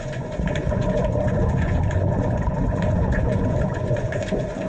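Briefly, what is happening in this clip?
Underwater sound on a scuba dive.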